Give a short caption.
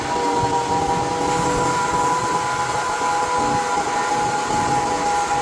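Portable band sawmill running under load, its engine and band blade cutting through a white oak log with a steady whine.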